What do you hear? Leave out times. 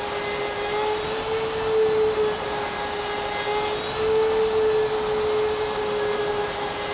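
DeWalt plunge router running at full speed with a steady high whine.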